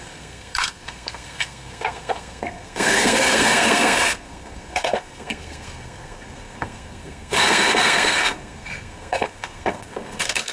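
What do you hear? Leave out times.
Cordless drill backing out the screws of a battery charger's metal case.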